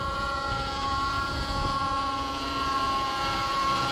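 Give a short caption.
Raptor 50 Titan nitro RC helicopter in flight: its glow engine and rotor whine rise and fall in pitch as it manoeuvres, with wind buffeting the microphone.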